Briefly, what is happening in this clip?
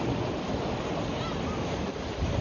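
Sea waves washing against a rocky shore, with wind buffeting the microphone; a steady rush without break.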